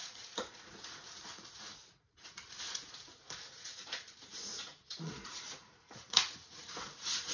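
Cardboard packaging rustling and scraping as a stiff panel is slid out of its cardboard sleeve and handled, with scattered taps and clicks; one sharp click about two-thirds of the way through is the loudest sound.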